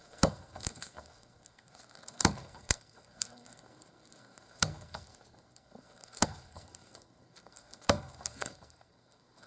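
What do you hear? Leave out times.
Cold Steel Trail Hawk tomahawk chopping into a dead standing tree.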